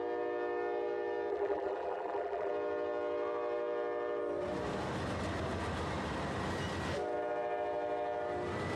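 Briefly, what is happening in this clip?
Norfolk Southern freight train's diesel locomotives running as the train pulls past. The lead locomotive's multi-chime air horn sounds three blasts, two long and one short, the opening of the grade-crossing signal.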